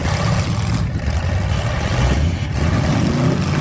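Several demolition derby cars' engines running and revving at once, a loud steady din of engine and exhaust noise.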